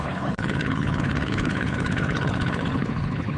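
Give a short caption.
Diesel engines of two-wheel power tillers chugging steadily with a fast, even firing pulse as they pull loaded trailers through mud.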